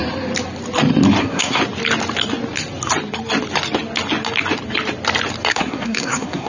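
Potato chips (Lay's Spanish Tomato Tango) being bitten and chewed close to the microphone: many sharp, irregular crunches, several a second.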